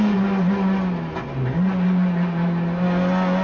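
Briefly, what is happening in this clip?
Peugeot 106 Kit Car's four-cylinder rally engine heard from inside the cabin, held at high revs under load with small rises and falls as the throttle is worked.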